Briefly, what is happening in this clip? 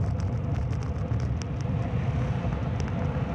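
Motor vehicle running steadily as heard by someone riding in the open, a continuous low engine rumble with a steady hum, wind and road noise, and scattered faint clicks.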